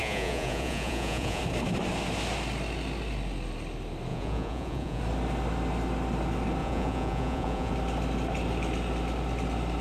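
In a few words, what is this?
chainsaw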